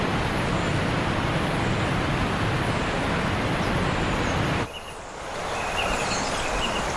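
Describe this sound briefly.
Outdoor nature ambience.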